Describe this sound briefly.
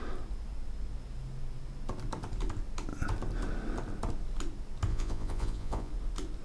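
Typing on a computer keyboard.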